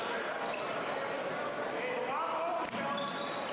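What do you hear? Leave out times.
Basketball game sounds in a large, echoing gym: steady crowd chatter, a basketball bouncing on the hardwood floor and short sneaker squeaks.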